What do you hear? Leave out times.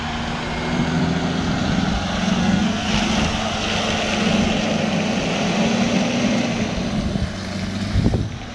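Mercedes G-Class off-road vehicle engines running as the 4x4s drive slowly across a grassy field, a steady low hum that rises and falls.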